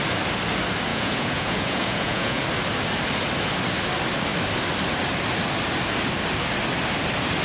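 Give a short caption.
Tegenungan Waterfall, a large single-drop fall, plunging into its pool: a loud, steady, unbroken rush of falling water.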